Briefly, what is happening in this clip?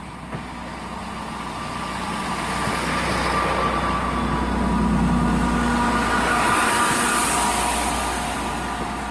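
Class 165 Turbo diesel multiple unit departing.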